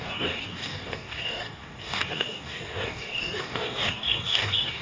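Footsteps through grass, irregular and a little under one a second, with short high chirps of small creatures in the background.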